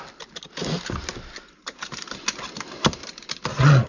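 Supplement boxes and packaging being handled and opened: an irregular run of clicks, rustles and light knocks, with a louder low-pitched sound near the end.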